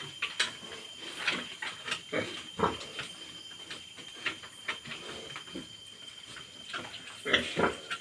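Pigs grunting: a newly farrowed sow and her suckling newborn piglets. The grunts come as short, irregular sounds, with louder ones about two and a half seconds in and again near the end.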